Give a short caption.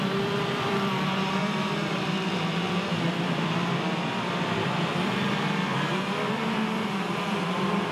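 Several gasoline chainsaws running at once while carving wood, their engines revving up and down against each other in a steady, loud din.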